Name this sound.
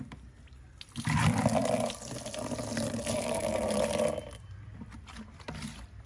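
water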